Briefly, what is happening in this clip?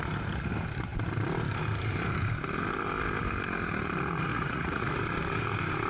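Off-road engines of a quad and dirt bikes running at trail speed over rough dirt, with clatter from the bumpy ground.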